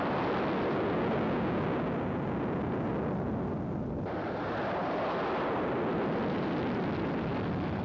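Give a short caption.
YF-16's Pratt & Whitney F100 turbofan at high power, a loud, steady jet roar.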